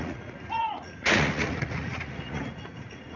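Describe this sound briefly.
Warship guns firing a gun salute.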